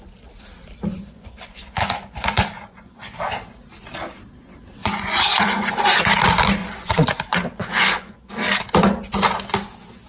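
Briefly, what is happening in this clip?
A plastic DVD case and cardboard slipcover being handled on a table.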